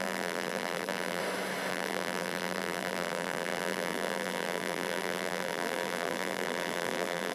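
Propane torch flame burning with a steady hiss as it plays on a microwave's plastic cooling fan. The microwave's fan motor runs underneath with a steady low hum.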